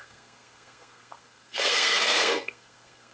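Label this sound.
blowing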